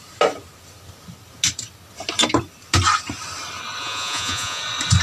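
Several sharp clicks and knocks from handling on a workbench, then about three and a half seconds in a faint steady whir with a thin high whine starts up and carries on.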